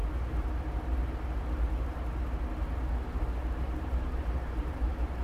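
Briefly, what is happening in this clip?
A steady low rumble with a constant hum and faint steady tones above it, unchanging throughout.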